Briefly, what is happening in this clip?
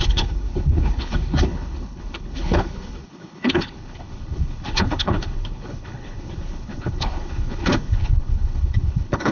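Hand tools at work on the transmission mount bolts.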